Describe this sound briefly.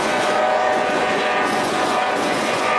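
Freight train passing close by.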